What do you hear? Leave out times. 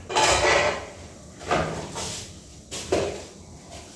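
Kitchen things being handled on a countertop: pots, a basin and utensils knocked and set down in about five separate clunks and clatters.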